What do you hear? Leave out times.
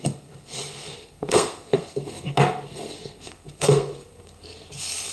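Hard plastic 3D-printed mould sections being pulled apart and set down on a table.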